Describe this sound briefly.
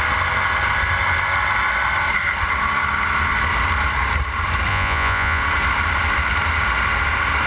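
Formula Vee race car's air-cooled Volkswagen flat-four engine running hard at racing speed, heard from the open cockpit with wind buffeting the microphone. The engine note rises and falls gradually as the car accelerates and slows through the corners.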